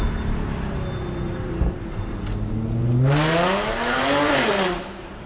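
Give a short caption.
Supercharged 3.0 V6 of an Audi A7 through an Armytrix valved stainless-steel exhaust, accelerating hard.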